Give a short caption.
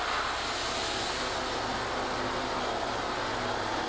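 SENNEBOGEN 875 E crawler material handler running steadily, its engine and hydraulics working the boom and scrap grapple.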